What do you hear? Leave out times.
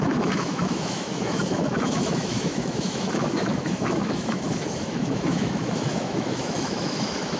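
Empty ballast hopper wagons rolling along the track, their wheels clicking and clattering over the rail joints, mixed with wind buffeting the microphone.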